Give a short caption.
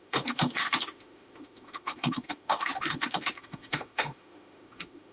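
Typing on a computer keyboard as a password is keyed in.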